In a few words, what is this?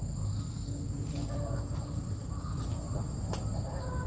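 rooster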